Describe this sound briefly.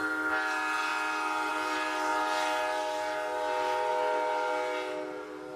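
Locomotive horn sounding three long blasts, a short one.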